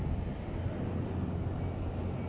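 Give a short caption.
2002 Chevrolet 1500 pickup's engine idling steadily: a low, even rumble.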